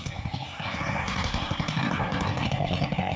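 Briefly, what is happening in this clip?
Husqvarna 592 XP two-stroke chainsaw.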